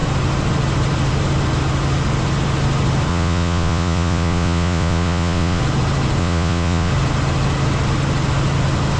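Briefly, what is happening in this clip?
Helicopter in flight heard from inside the cabin: a steady drone of engine and rotor with a strong low hum.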